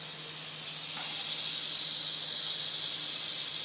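Prairie rattlesnake rattling its tail: a steady, high-pitched buzz, the snake's defensive warning.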